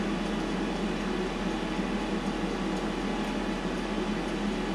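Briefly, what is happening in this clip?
Steady whirring hum of a running fan motor, even and unchanging, over a constant low electrical hum.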